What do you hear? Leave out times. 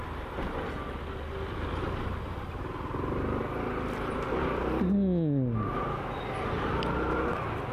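Yamaha R15M motorcycle ridden slowly through town traffic, recorded on the bike's action camera.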